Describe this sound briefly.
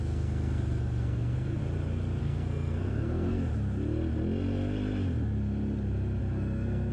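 Can-Am Outlander 1000R XMR ATV's V-twin engine running steadily under load on a trail ride.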